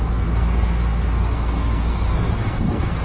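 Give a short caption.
Nishitetsu electric commuter train standing at a station, its running equipment giving a steady low rumble and hum.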